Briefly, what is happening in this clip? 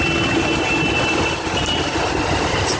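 Busy street traffic.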